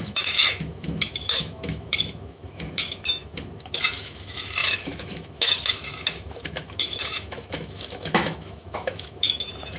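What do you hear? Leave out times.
Chopped fruit tipped from a plate into a plastic blender jug, making a run of irregular clinks and knocks.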